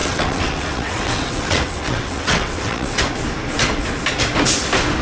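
Great Coasters International wooden roller coaster train rolling slowly through the station, wheels rumbling and clacking irregularly over the track.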